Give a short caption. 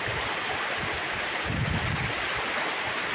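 Shallow river water running over rocks: a steady rush.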